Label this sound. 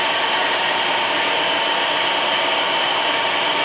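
milling machine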